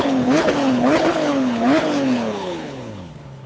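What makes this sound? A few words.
car exhaust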